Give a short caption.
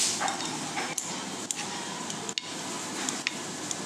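Red plastic spoon stirring and whisking thinned curd in a glass bowl: a wet, steady churning with many small, irregular clicks of the spoon against the glass.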